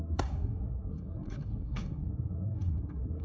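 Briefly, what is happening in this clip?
Sharp, irregularly spaced clicks and snaps of a Tomb guard's M14 rifle being handled and inspected, together with the clicks of the guards' heels on the stone.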